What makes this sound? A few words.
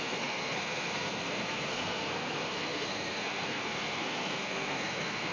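noise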